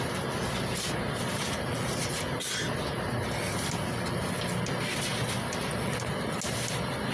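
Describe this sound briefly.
LiAZ 6213.21 articulated bus's MAN D0836 six-cylinder diesel idling steadily while the bus stands in traffic, heard inside the passenger cabin. A few small rattles and clicks.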